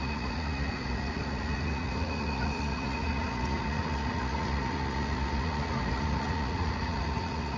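Steady city street ambience: an even low rumble with a constant mechanical hum held at several steady pitches, getting slightly louder toward the end.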